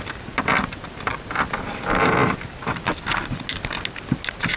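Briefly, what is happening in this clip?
Irregular underwater clicks, crackles and short scrapes on and around a submerged wire-mesh crawdad trap, heard through a GoPro's waterproof housing.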